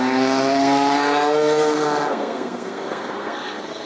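Historic Formula One car's engine accelerating past, its pitch rising steadily for about two seconds, then fading as the car pulls away.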